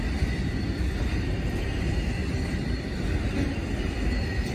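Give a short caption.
Amtrak Auto Train bi-level autorack cars rolling steadily past on the rails, a continuous rumble of wheels on track with a faint steady high tone above it.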